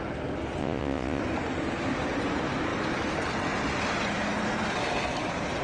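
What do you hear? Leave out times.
Street vehicle noise: a continuous rumble and hiss that eases slightly.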